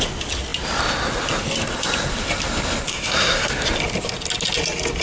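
Light rustling with scattered small clicks and taps as PC power cables and a plastic fan bracket are handled and fed through a mining-rig frame; the clicks cluster around three and a half to four and a half seconds in.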